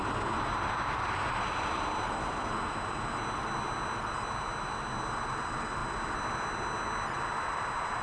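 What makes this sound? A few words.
jet airliner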